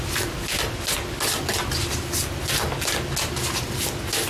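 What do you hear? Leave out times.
A tarot deck being shuffled by hand.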